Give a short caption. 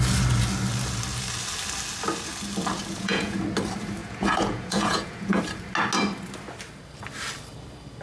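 Potatoes, sausage and green beans frying in a pan while a utensil stirs them.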